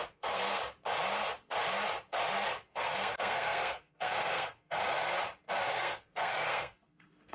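A small personal blender grinding oat flakes into powder in short pulses: about a dozen loud bursts of motor and rattling flakes, roughly two a second. The motor's pitch rises as it spins up at the start of each pulse.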